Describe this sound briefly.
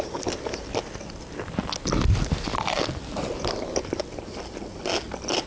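Close-up chewing and biting of a chicken-breast shawarma wrapped in lavash, with many small irregular clicks from the mouth and the paper napkin. A few louder knocks stand out.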